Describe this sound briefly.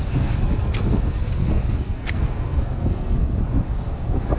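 Wind buffeting the microphone on a fishing boat, with a low steady hum underneath and scattered clicks and knocks from handling rod and reel.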